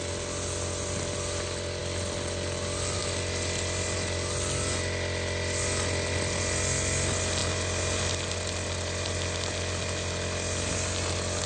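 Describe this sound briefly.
Backpack two-stroke brush cutter running steadily at cutting speed, its head swishing through tall grass in repeated sweeps.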